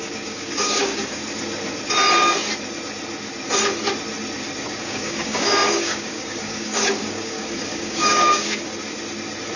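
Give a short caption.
Woodworking machine running steadily.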